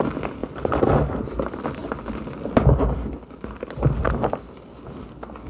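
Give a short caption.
Hands crushing glitter-covered blocks of gym chalk into loose chalk powder: irregular crumbling and crackling as the blocks break apart and the powder is squeezed, in uneven bursts with brief quieter pauses.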